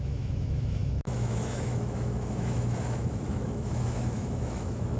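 Fishing boat's engine running steadily underway, with wind and water rushing past; the sound breaks off for an instant about a second in and comes back with more hiss of wind and spray.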